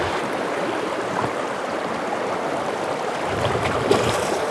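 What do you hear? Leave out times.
River water running steadily over a shallow, rocky riffle.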